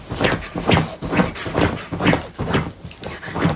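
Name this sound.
dog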